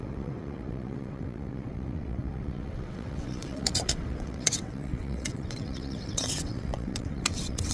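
A long metal spoon clinking and scraping against an aluminium camp pot as vegetables are stirred, with a cluster of sharp clinks from about halfway and the pot set back onto a small canister stove near the end. Under it is a steady low rumble.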